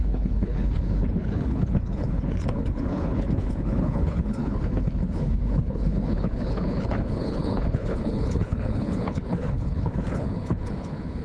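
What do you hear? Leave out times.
Electric light-rail tram approaching and running close past on its track, with wheel-on-rail rumble and the whine of its traction motors.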